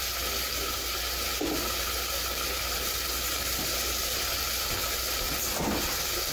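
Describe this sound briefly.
Chopped onions and shallots sizzling softly in an Instant Pot on sauté mode as the pot heats up, with a few light knocks scattered through.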